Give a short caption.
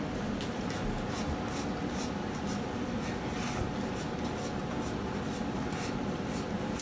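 A dog nosing tennis balls around in a metal muffin tin, making soft, scattered rubbing and scraping as the balls shift in the cups.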